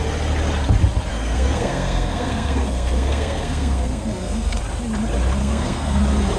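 Steady low rumble of a running vehicle heard from inside, with faint voices in the background and a few knocks about half a second in.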